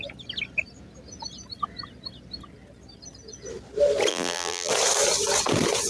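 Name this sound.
quail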